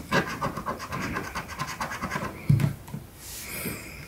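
Coin scraping the coating off a scratch-off lottery ticket in quick, faint, repeated strokes, with a soft bump about two-thirds of the way through.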